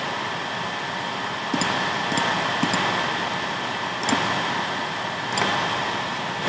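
Half a dozen sharp, separate clicks of a computer mouse, spaced about a second apart, over a steady hiss.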